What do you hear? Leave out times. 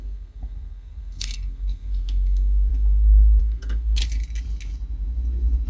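Small metallic clicks and light rattles of a screwdriver and a choke cable's metal end fitting being handled while a tiny screw is undone, over a steady low rumble that grows louder.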